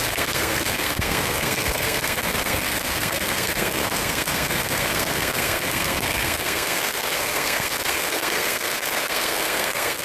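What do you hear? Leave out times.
Heavy rain falling on a river's surface: a steady hiss of drops, with scattered sharper ticks of single drops, a few of them much louder than the rest.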